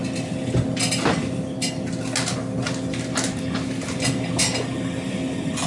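Light clinks and clicks at irregular intervals, about a dozen in all, over a faint steady hum.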